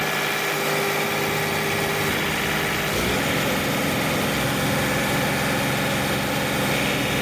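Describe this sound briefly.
John Deere 2038R's three-cylinder diesel engine running under hydraulic load, with the loader curl circuit held against its pressure relief valve.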